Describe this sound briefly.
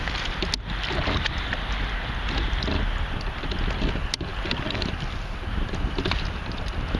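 Wind rumbling on the microphone over water sloshing against a small kayak's hull, a steady noise throughout, with a few faint clicks.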